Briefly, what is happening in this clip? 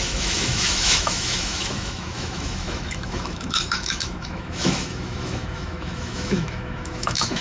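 Scattered sharp clicks and cracks of Dungeness crab shell being broken and picked apart.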